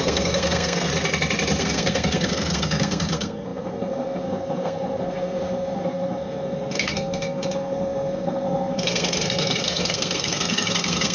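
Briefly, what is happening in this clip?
A turning tool cutting a spinning honey locust bowl blank on a wood lathe: a steady cutting noise over the lathe's motor hum.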